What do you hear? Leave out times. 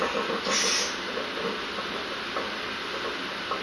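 Heavy barbell bench press in a power rack: hissing forced breaths and straining through the reps.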